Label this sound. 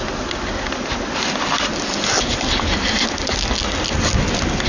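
footsteps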